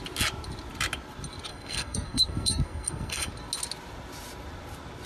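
Irregular light metallic clinks and taps, several ringing briefly, as the steel tapered wedges and nuts on a rear drive-axle hub flange are worked loose and handled.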